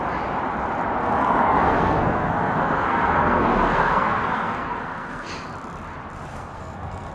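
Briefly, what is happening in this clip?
Traffic on a highway passing close by.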